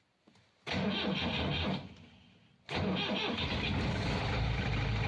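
Perkins 4236 four-cylinder diesel being cold-started at about 1 °C after glow-plug preheating, heard from the cab. The starter cranks for about a second and stops, then cranks again about three seconds in, and the engine catches and settles into a steady idle. It is slow to start, but it starts.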